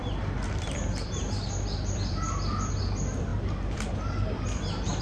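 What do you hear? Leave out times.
Outdoor ambience.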